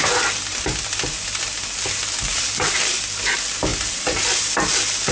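Chopped onion and cabbage sizzling steadily in clarified butter in a frying pan, with a wooden spatula stirring and scraping across the pan in a few irregular strokes.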